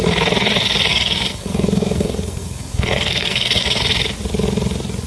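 Cheetah purring close to the microphone, a steady rhythmic purr that alternates between breathing in and breathing out about every second and a half: the sign of a contented cat.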